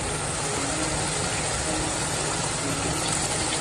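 Keema curry simmering in a saucepan: a steady, faint hiss and bubble with no distinct knocks.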